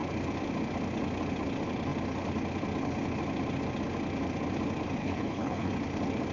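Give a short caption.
The Detroit Diesel Series 60 inline-six diesel of an MCI D4500 coach running steadily with no revving, heard from inside the bus.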